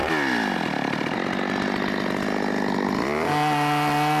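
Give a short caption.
Stihl Wood Boss two-stroke chainsaw cutting into a wooden tree stump, run at high revs with its pitch falling back and climbing again several times as the throttle is eased and reopened.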